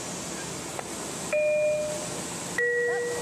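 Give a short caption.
Two-note descending 'ding-dong' chime from the exterior speaker of a Bombardier M7A railcar.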